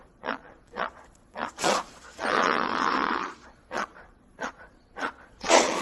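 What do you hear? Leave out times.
Gila monster hissing.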